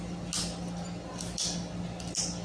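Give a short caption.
Light, irregular clicks and taps, about a dozen, from fingers and fingernails handling a smartphone, its tempered glass screen protector and the peel-off film.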